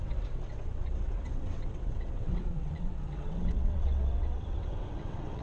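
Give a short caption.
Semi truck's diesel engine running, heard from inside the cab while the tractor-trailer is driven slowly. Its low rumble rises and falls with the throttle.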